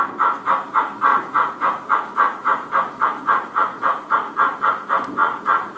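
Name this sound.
model steam locomotive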